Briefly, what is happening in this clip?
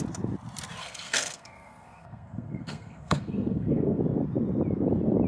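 Arrows being pulled out of a foam archery target boss: a dozen or so sharp clicks and knocks as the shafts come free and clack together.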